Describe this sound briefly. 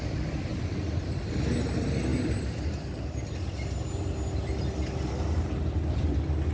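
Heavy city traffic: diesel buses and a box truck running and pulling past, a steady low engine rumble with occasional hisses of air brakes.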